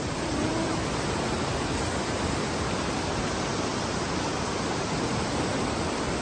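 Steady rush of flowing river water running over rocks.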